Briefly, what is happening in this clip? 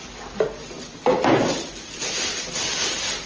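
Plastic wrapping rustling and crinkling as bagged stand-mixer parts are handled, with several sudden knocks as they are set down on a table.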